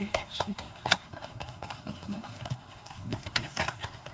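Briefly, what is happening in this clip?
Wire balloon whisk beating eggs and sour cream by hand in a plastic bowl.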